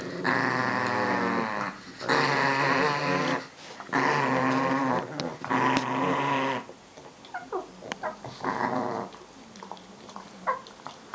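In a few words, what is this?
dog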